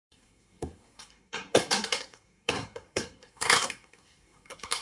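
Handling a glass food container with a snap-lock plastic lid: a series of sharp plastic clicks and knocks as the lid's clip flaps are unsnapped and the lid is lifted off.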